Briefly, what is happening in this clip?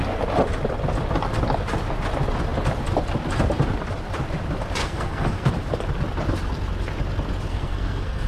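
Toyota LandCruiser 200 Series crawling down a steep, rocky 4WD track with a boat trailer in tow.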